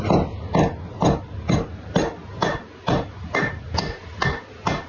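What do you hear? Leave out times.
Hammer blows on hot wrought iron held on a steel anvil, each blow ringing briefly.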